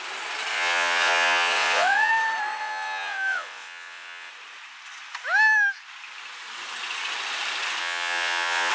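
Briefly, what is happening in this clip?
Goofy's Sky School wild mouse roller coaster car running along its track, the rush of wheels and wind rising and falling through the turns. It is broken by about five short high screams from the riders.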